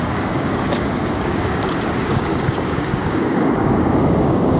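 Shallow surf washing over the sand, with wind buffeting the microphone; the wash grows a little louder near the end.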